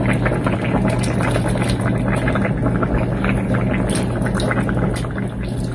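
Chicken biryani sauce simmering in a pot, a fine continuous bubbling and popping, over a steady low hum.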